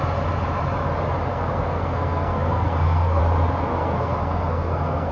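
Turbocharged 1.9-litre four-cylinder engine of a Tofaş Doğan running at a steady cruise, with tyre and road noise: a low, even drone that swells slightly about halfway through.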